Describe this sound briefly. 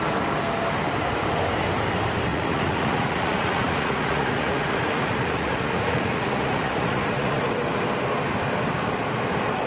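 JR Kyushu KiHa 125 diesel railcar pulling out of the platform: its diesel engine running under power as the train accelerates away, with steady rail and running noise.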